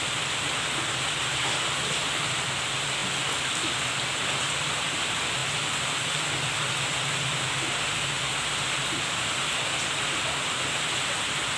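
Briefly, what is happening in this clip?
Steady rain falling on garden foliage and a wet stone path, an even hiss with scattered drop ticks.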